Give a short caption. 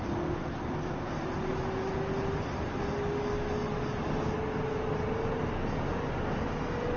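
Kintetsu 2410 series electric train, motor car Mo 2430, accelerating: a whine from its traction motors and gears rises steadily in pitch over the rumble of wheels on rail.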